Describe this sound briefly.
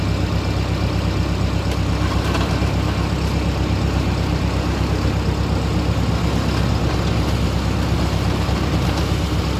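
Telehandler engine running steadily as its boom raises a heavy air receiver tank, with a few sharp clicks over the drone.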